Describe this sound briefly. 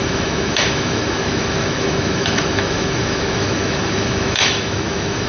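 Sharp, single clicks of a small screwdriver and plastic parts on the opened chassis of a Dell XPS M1730 laptop: three loud ones, the last the loudest, and a fainter one between them, over a steady low hum.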